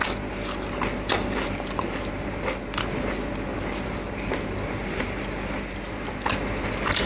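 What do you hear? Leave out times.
Close-miked eating by hand.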